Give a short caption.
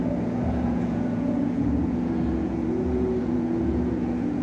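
Shade net making machine, a raschel warp-knitting machine, running.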